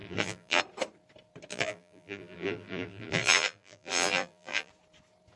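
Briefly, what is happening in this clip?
Steel strip being worked through a small bench-top ring roller: irregular metallic clicks and clanks as the strip and rollers are handled.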